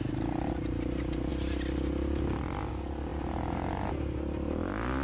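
Dirt bike engine running at low speed, with the engine note rising in a rev about four and a half seconds in.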